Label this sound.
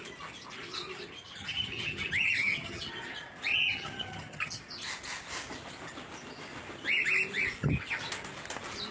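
parrots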